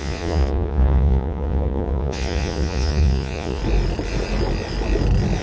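Fishing reel working as a hooked fish is fought on a bent trolling rod, giving a mechanical ratcheting creak. Under it, a steady low rumble from the boat and wind on the microphone.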